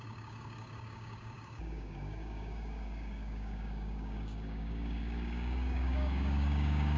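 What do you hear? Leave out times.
Fire trucks' diesel engines idling, in several cuts.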